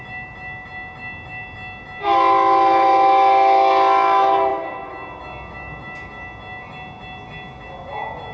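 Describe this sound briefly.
An approaching Metra commuter train sounds its multi-tone air horn in two long blasts.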